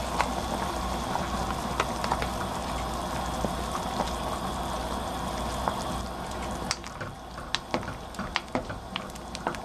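A steel pot of soup with radish and tofu at a rolling boil, giving a steady bubbling hiss. About six and a half seconds in, the hiss drops and a wooden spoon stirs the pot, with a run of light clicks and knocks.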